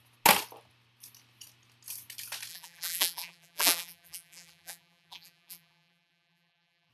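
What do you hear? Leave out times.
Trading-card pack wrapper and box packaging being torn open by hand: a run of crinkling, tearing rustles.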